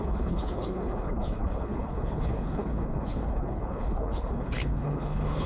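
Outdoor park ambience: a steady low rumble with short bird chirps scattered throughout. A single sharp camera-shutter click comes about four and a half seconds in, and a low steady hum sets in at about the same time.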